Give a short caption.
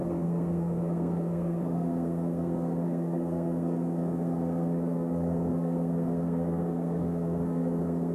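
Steady cabin drone of a Beech King Air 200's twin Pratt & Whitney PT6A turboprop engines and propellers in cruise.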